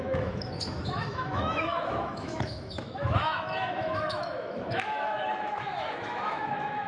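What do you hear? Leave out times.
Live high school basketball game in a large echoing gym: the ball bouncing on the hardwood, with players and spectators calling out throughout.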